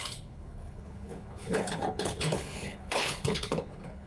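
Steel frame poles and wire shelving of a camp kitchen clinking and clattering against each other as they are handled and set down, in several short bursts: one at the start, then clusters around one and a half and two and a half seconds in.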